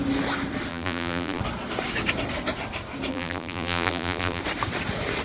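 Pembroke Welsh Corgi panting faintly while a hand rubs its head, with the soft rustle of the hand on its fur.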